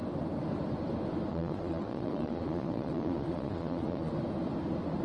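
Steady, even rumble of a jet airliner in flight, heard inside the cabin.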